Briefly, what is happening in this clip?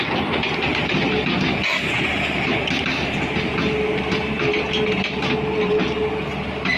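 Crawler excavator (SANY) working: its diesel engine runs steadily under load, with a whine that comes and goes, while the steel bucket scrapes and knocks on gravel and stones with many short clanks.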